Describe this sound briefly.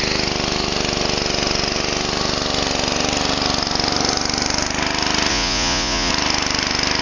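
Motorised flour mill (chakki) running steadily, grinding roasted chickpeas into sattu.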